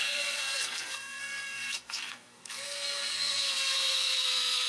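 Small DC gear motor driving the jack-screw actuator of a converted Robart 630 retract, whining as it moves the landing gear. The whine breaks off just under a second in and stops again for most of a second around two seconds, then starts again with its pitch slowly falling.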